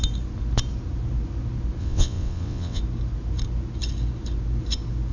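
Small sharp metallic clicks and ticks, scattered irregularly and faint over a low room hum: bolt, washer and nylock nut hardware knocking against steel brackets as they are fitted together by hand.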